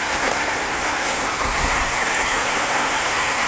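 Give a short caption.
Shallow woodland stream running and trickling over stones, a steady watery rush.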